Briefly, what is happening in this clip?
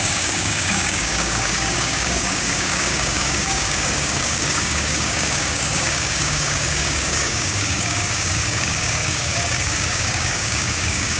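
Fountain jets splashing steadily into a stone basin, a continuous hiss of falling water, with a low traffic rumble underneath.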